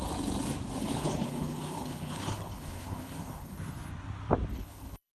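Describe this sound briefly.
A car engine revving hard while the car spins its wheels and slides through snow.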